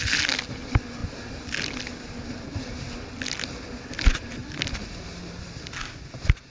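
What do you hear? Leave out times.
Yamaha WaveRunner jet ski running at speed over chop, its hull slapping the waves with sharp thumps and bursts of spray hissing past.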